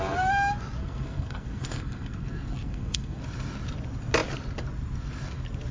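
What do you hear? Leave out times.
Outdoor ambience: a steady low rumble with scattered sharp clicks.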